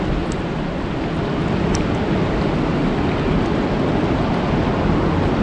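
Steady rain falling on a lake's surface: an even hiss and patter, with a few sharp single drop ticks.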